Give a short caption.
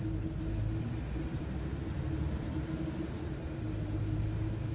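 Scania OmniTown bus's diesel engine and running gear under way, heard inside the passenger saloon: a steady low rumble with a constant hum.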